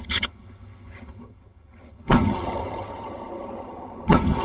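Two shots from a small compact pistol, about two seconds apart, each trailing off in a long echo.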